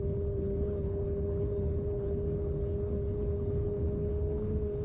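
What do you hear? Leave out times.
Twin-turbo Audi R8 V10 engine accelerating hard, heard from inside the cabin.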